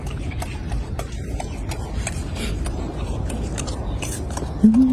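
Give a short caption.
Golden snub-nosed monkeys chewing crunchy leafy greens: many faint, crisp crunching clicks over a steady low rumble.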